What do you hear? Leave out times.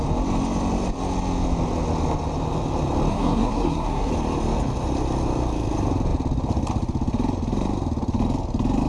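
Off-road vehicle engine running continuously under a rider's throttle. Its pitch rises and falls again and again as the machine speeds up and slows on the trail.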